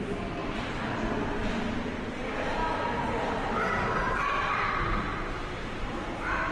frankfurt, entrance to kunsthalle - the city, the country & me: schirn art gallery, entrance hall
entrance hall, voices and steps
the city, the country & me: september 27, 2013
Frankfurt, Germany, 27 September 2013